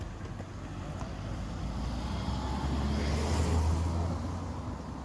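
A car passing on the road, its sound swelling to a peak between three and four seconds in and then fading.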